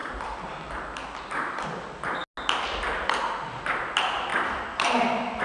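Table tennis rally: the ball clicking back and forth off the rackets and the table, about two to three hits a second, echoing in a sports hall.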